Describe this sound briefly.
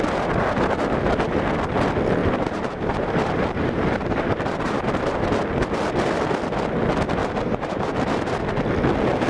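Heavy wind noise buffeting the microphone of a motorcycle-mounted camera at road speed, over the steady running of the cruiser motorcycle beneath it.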